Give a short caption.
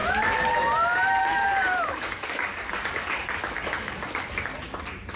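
Audience applause.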